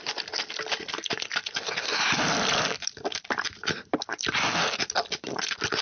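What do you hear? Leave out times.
Close-miked eating: rapid wet chewing and lip-smacking, with slurping of soup and bean sprouts.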